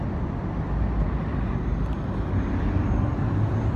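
Street traffic at the curb: a large vehicle running close by, heard as a steady road rumble with a faint engine hum near the end.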